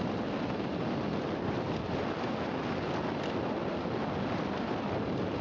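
Steady wind rushing over the microphone of a moving vehicle, with its engine and tyre noise on a gravel road underneath.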